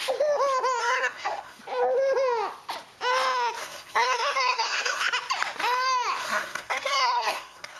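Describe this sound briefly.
Six-month-old baby laughing in repeated bouts of high-pitched giggles, each a quick string of short pulses with brief pauses between, as a dog nuzzles his face.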